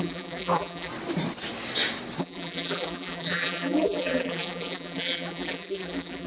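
Small dog rolling and rubbing itself on a shag rug to work bath water out of its ears: irregular scuffing and rustling of fur against carpet, with a short wavering whine about four seconds in.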